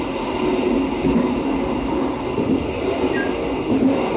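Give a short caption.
Gayabaru Malam Selatan passenger train running along the track, heard from inside the rear of its last carriage. The wheels rumble steadily on the rails, with irregular knocks and rattles from the wheels and car body.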